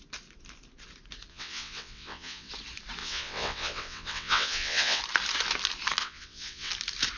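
Clear plastic film on a rolled diamond-painting canvas crinkling and crackling as it is handled and unrolled flat.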